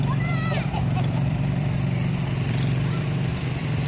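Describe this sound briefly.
Vehicle engines running steadily under crowd chatter.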